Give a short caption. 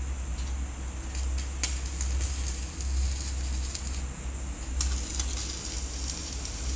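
Electric arc welding on a metal barrier arm: a steady crackling sizzle from the arc, broken by sharp pops, over a low hum.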